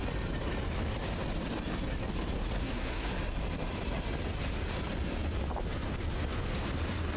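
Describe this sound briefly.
Freight cars of a long train rolling past close by: a steady, loud noise of steel wheels running on the rails.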